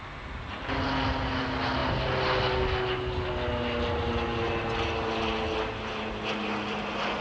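Boeing 707-138B's four Pratt & Whitney JT3D turbofans running as the jet taxis past, the sound getting abruptly louder about half a second in. A rushing noise is overlaid with several whining tones that slide slowly downward.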